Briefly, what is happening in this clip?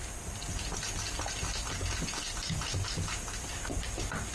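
Wooden stir stick scraping and clicking against the sides and bottom of a plastic mixing cup as liquid resin is stirred: an irregular run of small clicks and scrapes.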